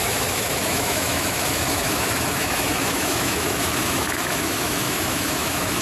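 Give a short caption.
Creek water cascading and splashing over rocks close by: a steady rushing noise.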